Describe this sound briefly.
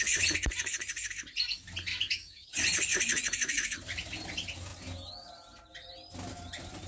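Newly hatched king quail chicks peeping: many short, high peeps rising and falling, repeated throughout.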